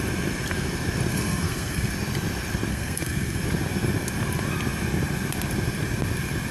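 Wood campfire burning: a steady low rush of flames with a few sharp crackles, two of them close together near the end, then the sound cuts off abruptly.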